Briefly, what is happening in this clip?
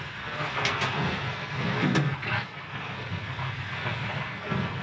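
Steady rushing of seawater along the hull, heard from inside the windward bow cabin of a Leopard 45 sailing catamaran in short, choppy seas, with occasional sharp knocks as the bow meets the waves.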